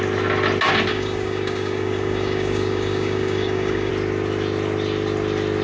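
Steady hum of an aquarium filter pump, with a brief splash of water about half a second in as the container of juvenile fish is emptied into the tank, ending in one sharp impact.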